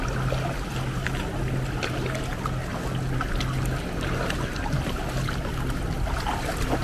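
Canoe paddles dipping and water splashing and dripping around inflatable sea canoes: a steady run of small splashes and trickles over a low hum that comes and goes.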